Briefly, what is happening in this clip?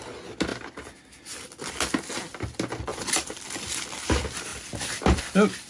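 Clear plastic wrapping crinkling and rustling as it is pulled off a cardboard product box, with scattered sharp clicks and knocks from the box being handled.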